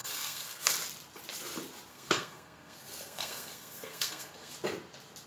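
Cardboard box and packaging being handled and moved on a wooden table: rustling with several sharp knocks, the loudest about two seconds in.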